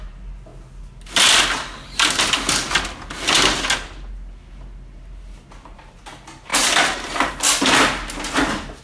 Me opening and closing wooden blinds. Recorded with an iPhone mic.